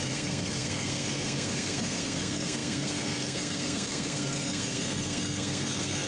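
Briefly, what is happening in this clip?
Steady, even noise of a robotic welding cell at work: a six-axis welding robot arc-welding a forklift mast with wire-fed welding, its arc hissing over a constant machine hum.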